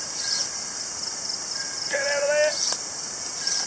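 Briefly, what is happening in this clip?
A small jungle perch splashing and thrashing at the surface while it is played on a fly line, in several short splashes. Behind it runs a steady high drone of jungle insects.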